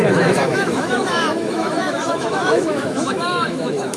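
Spectators' chatter from the crowd around the ground: many overlapping voices, with a raised voice calling out about a second in and again past three seconds.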